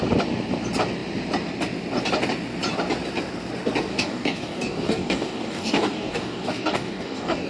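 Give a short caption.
Streamlined stainless-steel passenger cars rolling slowly past, their wheels clicking irregularly over rail joints with a steady rumble.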